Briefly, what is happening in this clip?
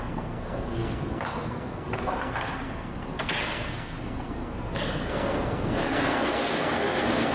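Sheet metal clanking and knocking against the steel table and tooling of a Cidan Futura Plus 30 folding machine as the workpiece is handled.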